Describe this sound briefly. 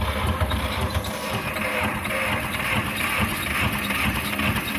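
Vintage Kramer K 15 tractor engine running at idle just after being started, with a steady, even beat.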